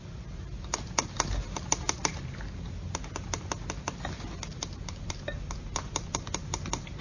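Time-setting buttons on a clock radio clicking as the hour and minute buttons are pressed over and over, dozens of faint quick clicks at an uneven pace.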